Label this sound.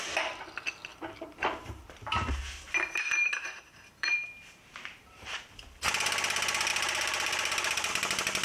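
hydraulic press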